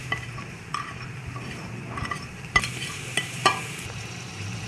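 Ground spices frying in hot oil in a kadai with a faint steady sizzle, while a metal spatula and spoon stir and knock against the pan, about five sharp clinks, the loudest about three seconds in.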